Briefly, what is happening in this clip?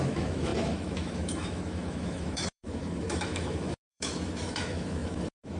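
A spatula scooping rice from a metal pan, with light scrapes and sharp clinks of the spatula against the pan, over a low steady hum. The sound drops out briefly several times.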